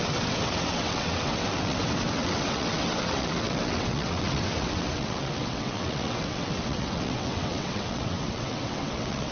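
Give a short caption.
Steady rushing roar of ocean surf breaking, with no distinct crashes standing out.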